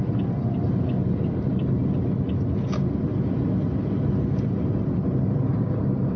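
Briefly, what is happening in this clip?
Steady road and engine rumble inside a moving car's cabin as a bus passes close alongside and pulls ahead, with a couple of faint ticks.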